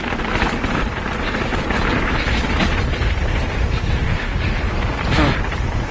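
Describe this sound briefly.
Wind buffeting a GoPro's microphone as a mountain bike rolls fast down a dirt trail. Tyre noise runs under it, with scattered knocks and rattles as the bike goes over bumps.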